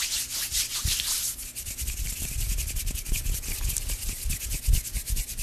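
Hands and fingers rubbing together right up against a microphone for ASMR: a fast, continuous dry rustling, with soft low bumps now and then.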